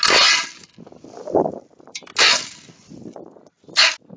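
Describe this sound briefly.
Handfuls of dry beans dropped into an empty metal pot, rattling and clattering against the metal.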